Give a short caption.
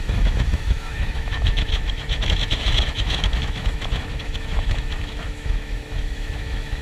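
Outboard motor running steadily at speed as a small boat crosses choppy water, with wind buffeting the microphone and scattered knocks from the hull.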